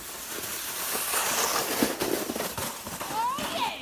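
Plastic sled sliding over snow, a continuous crackling hiss of the runners scraping the snow. Near the end there is a short high squeal that rises and then falls.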